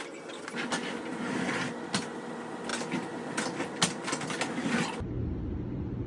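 Handling noises: scattered clicks and knocks with rustling, as parts and packaging are moved about. About five seconds in, these cut off abruptly into a low, steady rumble.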